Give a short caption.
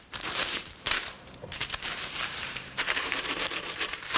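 Tortilla chips in a zip-top plastic bag being pounded with a bottle on a wooden cutting board, crushed toward fine, dust-like crumbs.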